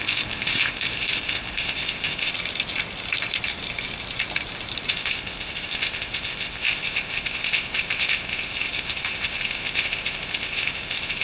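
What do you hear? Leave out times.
Underwater crackle heard through a GoPro's waterproof housing: a steady, dense patter of tiny clicks, typical of the sea's background crackle from the seabed.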